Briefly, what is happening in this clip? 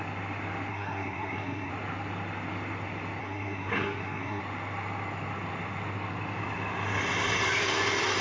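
Wood lathe running with a steady hum, with two sharp clicks early.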